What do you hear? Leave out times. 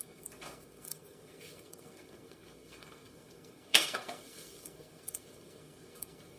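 Guinea pig chewing a carrot: small, irregular crunching clicks over a steady low hum, with one loud sharp knock late on.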